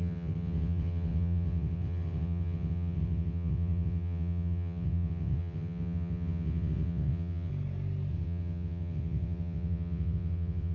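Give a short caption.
Kawasaki Z1000's inline-four engine idling through a Vance & Hines Urban Brawler black exhaust.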